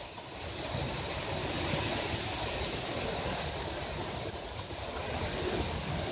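Heavy rain pouring down with gusts of wind, the wind rushing through the trees and buffeting the microphone. The noise swells about half a second in and stays up.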